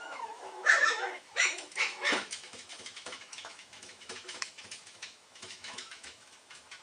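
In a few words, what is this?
puppy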